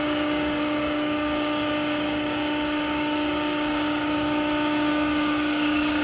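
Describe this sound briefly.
Electric hydraulic power pack of a vertical waste-cloth baler running with a steady motor hum and whine.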